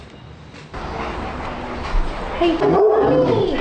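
A bull terrier whining in one long, drawn-out moan that rises and falls, starting about two and a half seconds in.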